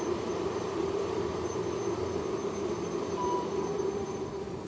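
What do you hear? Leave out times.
Hillside inclined lift (small funicular cabin on rails) running, a steady mechanical rumble with a thin high whine.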